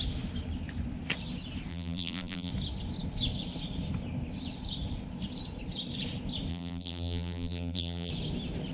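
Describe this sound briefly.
Wild birds calling, many short high chirps repeating one after another, over a steady low rumble.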